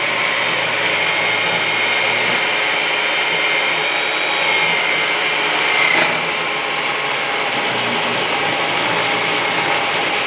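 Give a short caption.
Bosch portable table saw running.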